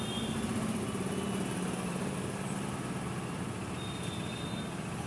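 A motor vehicle engine idling steadily, with street traffic noise around it.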